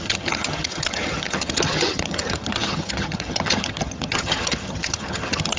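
Small wood campfire crackling, with many sharp, irregular pops and snaps.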